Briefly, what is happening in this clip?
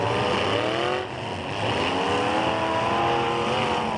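Several demolition derby cars' engines revving hard, their pitch rising and falling over and over as the cars accelerate and back off on the dirt, several engines heard at once.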